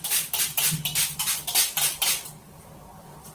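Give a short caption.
Pump-spray bottle of facial toning mist spritzed rapidly.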